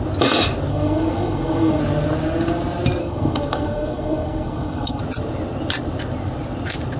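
Light metal clicks and taps from small machined aluminium butt-pad plates and fittings being handled and fitted together by hand. There are a handful of sharp, short clicks, mostly in the second half.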